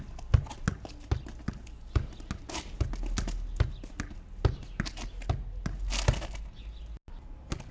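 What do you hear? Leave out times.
Volleyball bumped again and again in forearm passes against a concrete wall.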